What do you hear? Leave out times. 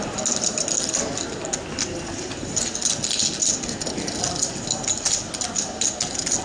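Poker chips clicking together in a player's fingers at the table: faint, irregular small clicks.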